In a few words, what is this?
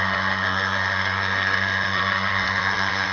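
vacuum pump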